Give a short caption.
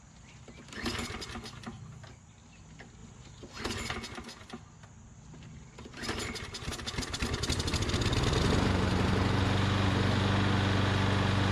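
Toro Recycler Personal Pace walk-behind mower's engine being pull-started on a freshly cleaned carburetor. Several short pulls on the starter rope come first.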